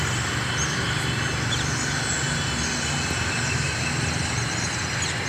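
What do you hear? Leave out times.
Outdoor ambience of many small birds chirping over a steady low rumble.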